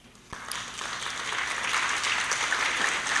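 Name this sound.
audience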